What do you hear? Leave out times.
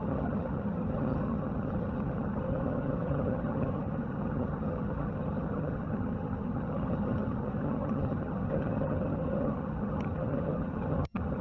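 JCB 55Z mini excavator's diesel engine running steadily at working speed, with a higher whine that rises and falls as the machine works.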